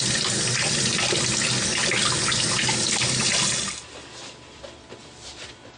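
Kitchen tap running into the sink while hands are washed under it, shut off abruptly about four seconds in. A few faint handling sounds follow.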